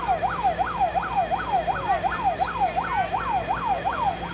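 Fire truck siren sounding in a fast yelp: its pitch sweeps up and down about three times a second, and it cuts off just before the end.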